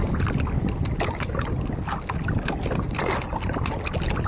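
Water splashing and lapping against the hull of a small outrigger boat, with wind rumbling on the microphone and scattered short, sharp splashes and clicks.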